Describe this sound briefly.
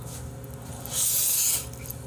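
A person slurping and chewing black bean noodles.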